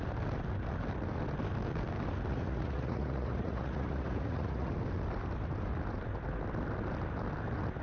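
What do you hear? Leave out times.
Yamaha X-MAX 250 scooter's single-cylinder four-stroke engine running at a steady high cruising speed, under a loud, continuous rush of wind over the microphone, in a road tunnel. The sound stays steady throughout, with no shifts or revving.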